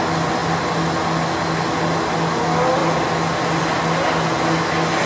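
Diesel engine running steadily out of sight, a low hum with a regular pulsing throb, typical of a diesel railcar at a station.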